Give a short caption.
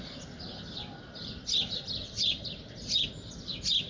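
Small birds chirping.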